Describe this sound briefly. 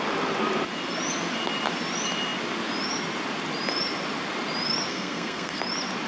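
Juvenile crested goshawk's food-begging calls.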